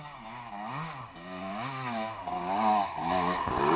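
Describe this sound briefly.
Dirt bike engine revving up and down over and over as it climbs a steep dirt slope, getting louder as it comes closer.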